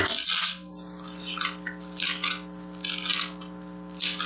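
Bible pages being turned: a string of short paper rustles, the loudest right at the start, over a steady low electrical hum.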